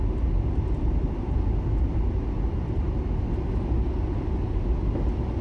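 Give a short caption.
A car driving along a city street: a steady low rumble of engine and tyres on the road.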